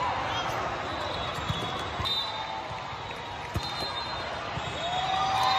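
Volleyballs being hit and bouncing in a large, echoing hall: a few dull thumps over a steady din of crowd chatter from many courts, with voices shouting near the end.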